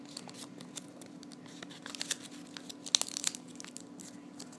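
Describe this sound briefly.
Paper being folded and creased by hand.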